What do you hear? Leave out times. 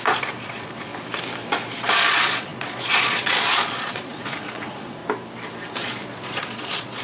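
Rustling and crinkling of a takeout food container and a paper napkin being handled, in irregular bursts with scattered small clicks and knocks.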